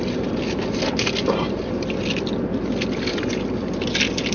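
Eating sounds inside a car: a plastic fork scraping in a cardboard takeout box and paper food wrappers rustling, heard as short scrapes and rustles every second or so over a steady low cabin hum.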